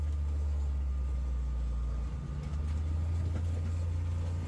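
Side-by-side UTV's engine running steadily as it drives through brush, pulling a running Swisher tow-behind rough-cut mower; a steady low drone that dips briefly a little over two seconds in.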